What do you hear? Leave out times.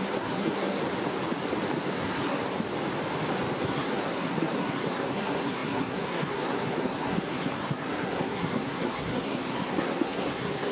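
Swollen, muddy river in full flood after a heavy thunderstorm downpour, its water rushing and churning in a steady, unbroken roar.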